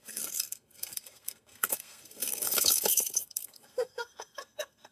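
Seized wheel hub bearing from a Dodge SRT-4 breaking apart: a rough metallic rattle, then its steel balls and a race dropping out and clinking on the pavement in a run of sharp ringing clicks near the end.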